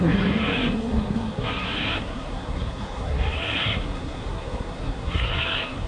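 A crow cawing four times, evenly spaced, each caw about half a second long.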